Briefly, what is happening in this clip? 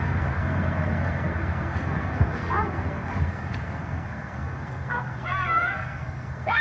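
Steady outdoor wind noise on the microphone.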